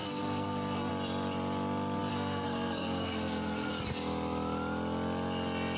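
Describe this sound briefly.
Backpack brush cutter engine running at high revs, its pitch rising and falling as the circular saw-toothed blade cuts through grass.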